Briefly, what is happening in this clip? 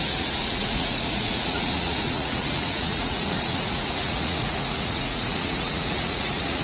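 Waterfall crashing down into its pool: a steady, even rush of falling water.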